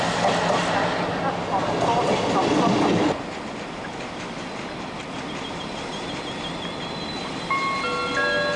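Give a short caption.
Class 60 diesel freight locomotive working past with a train of wagons: a steady engine drone over wheel and rail noise.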